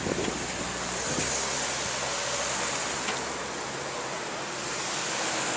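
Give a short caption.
A shuttle bus driving past and pulling away.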